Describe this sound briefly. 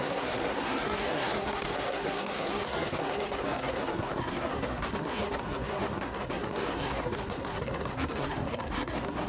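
Wind rushing over the microphone, mixed with the road and engine noise of an Opel Speedster roadster driven at speed on track. The noise is loud and steady, with no clear engine note standing out.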